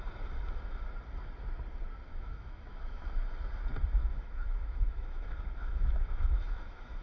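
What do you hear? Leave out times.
Rushing whitewater of a river rapid.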